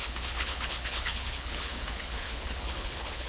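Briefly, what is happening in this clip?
Pencil graphite scratching over drawing paper in many quick shading strokes, with a few longer, louder scrapes between them.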